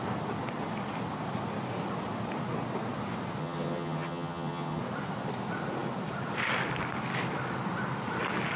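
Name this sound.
insect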